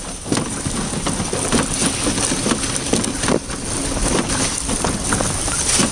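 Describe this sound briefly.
Dog sled runners hissing and crunching over thin frozen snow as a four-dog team pulls it, with many small clicks and rattles.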